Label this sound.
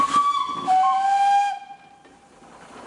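steam locomotive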